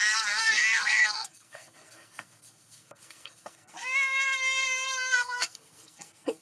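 Tabby cat meowing into the camera: a long, wavering meow that stops about a second in, then a second long, steadier meow about three and a half seconds in.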